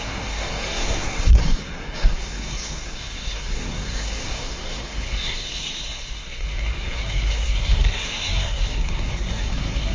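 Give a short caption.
Cable-towed wakeboard skimming across lake water, with spray hissing and wind buffeting the action camera's microphone.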